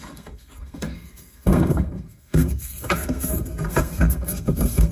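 Knocks, clicks and rubbing of the Graco Hadley crib's white wooden panels and drawer parts being handled and fitted. The sound comes in bursts, breaking off abruptly about two and a half seconds in and starting again at once.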